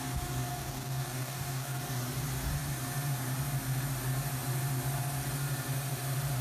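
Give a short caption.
Futura Millennium touchless in-bay car wash running over a car: a steady pump and motor hum under the hiss of high-pressure spray.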